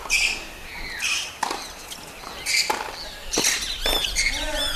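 Tennis rally on a hard court: several sharp racket-on-ball hits and ball bounces, spaced about a second apart. Short high chirps or squeaks come between the hits.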